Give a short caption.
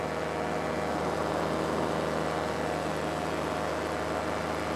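Paramotor engine and propeller running steadily in flight.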